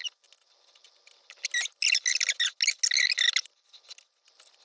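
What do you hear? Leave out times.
Scratchy rustling of long hair being handled, sectioned and twisted up by hand, with a few light clicks.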